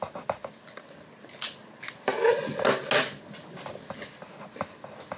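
Pencil scratching on notebook paper in short quick strokes as eyelashes are drawn. Two louder, sharp sounds come about two and a half seconds in.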